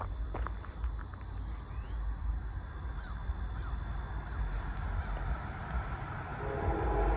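Crickets chirping in a steady rhythm, a little over two chirps a second, over a faint low rumble. Near the end a steady hum comes up, the sound of an approaching freight train's locomotives.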